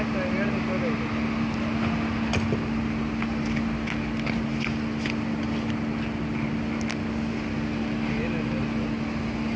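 A steady low hum holding two pitches, with a few faint sharp clicks and taps scattered through the middle.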